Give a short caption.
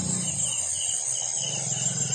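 Night insects such as crickets chirring steadily in high, fast-pulsing trills.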